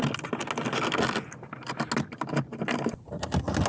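Plastic trim removal tools prying around a clipped-in VW Bora dashboard air vent: an irregular run of sharp plastic clicks and scrapes as the vent's retaining clips are worked loose.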